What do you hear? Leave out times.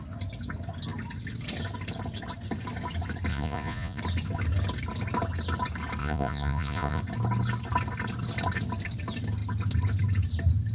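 A thin stream of worm-compost leachate trickling from the drain outlet of an old washing machine into the liquid collected below, a steady fine splashing.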